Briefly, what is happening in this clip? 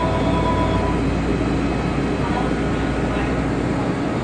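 Kitchen knife slicing heirloom tomatoes and knocking on the cutting board.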